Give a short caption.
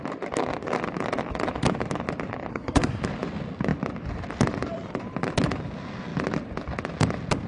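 Aerial fireworks display: shells bursting overhead in a rapid, unbroken run of overlapping bangs.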